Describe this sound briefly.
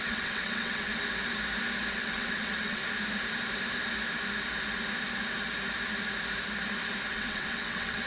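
Steady in-flight drone of a Van's RV-10's piston engine and propeller, mixed with airflow noise, picked up by a wing-mounted camera.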